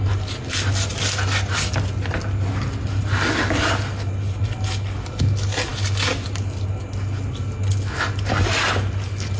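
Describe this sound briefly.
Kitchen knife slicing and pulling through raw tuna flesh during filleting: irregular soft tearing and scraping strokes, over a steady low hum.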